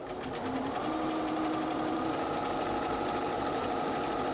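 Bernina sewing machine stitching a seam through layered fabric: its motor picks up speed over the first second, then runs steadily with a fast, even stitching rhythm.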